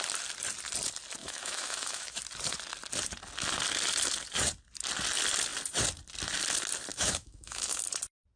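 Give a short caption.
Crunchy slime full of small beads being squeezed, folded and stretched by hand, giving a dense, loud crackling with brief pauses between squeezes.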